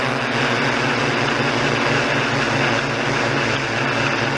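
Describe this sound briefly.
Motors and propellers of a Yuneec Typhoon G hexacopter drone running in flight, heard close up as a steady, loud multi-pitched hum.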